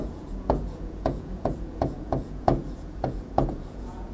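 Stylus tapping and scraping on an interactive display's screen during handwriting, a short light click at each pen stroke, about three a second.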